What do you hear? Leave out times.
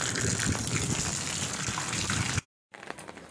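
Heavy rain falling on a wet concrete yard, splashing into puddles and standing water with a steady hiss and a few louder spatters.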